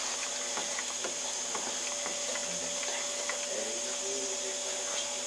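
Duel Masters trading cards being handled and set down, faint scattered clicks and taps with a sharper click right at the start, over a steady electrical hum.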